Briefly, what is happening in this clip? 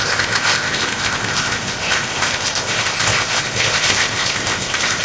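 Plarail battery-powered toy C12 steam locomotive running on plastic track, its small motor and gearbox whirring with a rapid clicking rattle from the wheels and container wagons.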